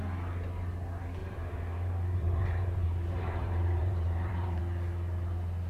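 A steady, low machine hum, with a faint higher tone entering about halfway through.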